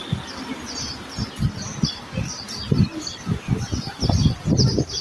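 Small birds chirping again and again in quick short notes, with irregular low thumps and bumps that grow louder through the second half.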